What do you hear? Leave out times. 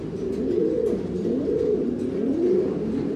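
Buchón Gaditano pouter pigeons cooing without a break, many low coos overlapping.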